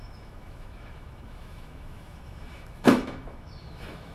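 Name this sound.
thud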